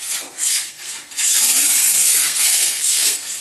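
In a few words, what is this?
hand sanding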